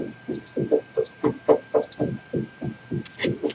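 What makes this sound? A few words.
chicken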